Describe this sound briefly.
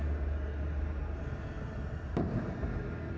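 Distant fireworks display.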